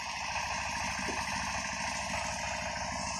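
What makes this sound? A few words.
engine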